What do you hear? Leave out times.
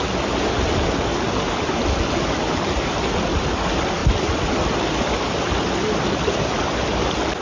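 Shallow river rushing over stones and small rapids, a steady noise of running water that shifts in level a couple of times, with a few small knocks.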